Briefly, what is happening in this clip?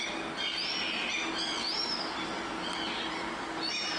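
Gulls calling.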